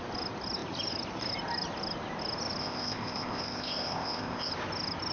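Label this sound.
insect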